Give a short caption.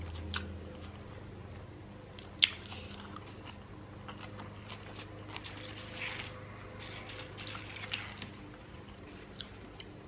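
Close-up crunching and chewing of Quest protein chips, with scattered sharp crisp snaps.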